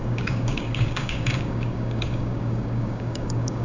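Computer keyboard keys clicking: a quick run of taps in the first second and a half, then a few sparser, fainter clicks later on, over a faint low steady hum.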